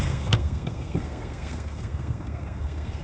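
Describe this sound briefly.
A boat's engine running with a steady low rumble, with wind and water noise on the microphone.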